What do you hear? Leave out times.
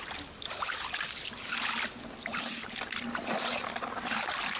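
Shallow seawater splashing and sloshing as rubber boots wade through a tidal pool and long metal tongs jab into the water after crabs, in quick irregular splashes.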